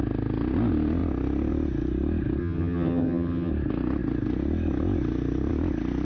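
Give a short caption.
KTM 450 XC-F single-cylinder four-stroke enduro engine running under the rider's throttle, its pitch wavering only a little, heard from on the bike.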